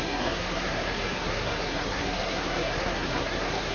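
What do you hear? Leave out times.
Steady background hiss with a faint low hum and no distinct sounds: room tone.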